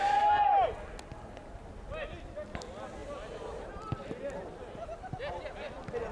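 Outdoor soccer-field voices: one loud, high-pitched shout in the first second, then faint distant calls from across the pitch, with a few soft thuds of the ball being kicked.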